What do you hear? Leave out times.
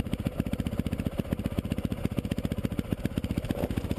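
Dirt bike engine heard close from the rider's helmet.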